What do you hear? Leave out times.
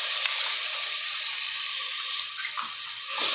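Ground spice paste frying in hot oil in a pressure cooker.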